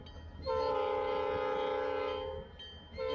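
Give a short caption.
Diesel locomotive air horn blowing the grade-crossing signal: two long blasts, a short one.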